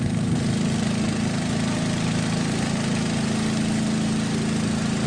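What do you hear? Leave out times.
A small river boat's motor running steadily.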